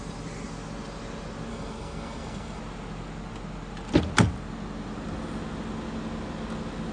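Jaguar XF's interior door handle pulled and the driver's door unlatching with two sharp clacks about three and a half seconds in, as the door is pushed open. Under it runs the steady cabin hum of the car idling.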